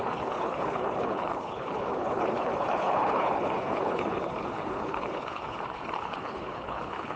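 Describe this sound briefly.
Bicycle rolling along a gravel path.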